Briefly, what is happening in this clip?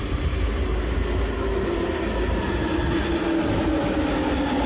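A London Underground Jubilee line train (1996 Stock) arriving through the tunnel, its motor whine falling in pitch as it slows.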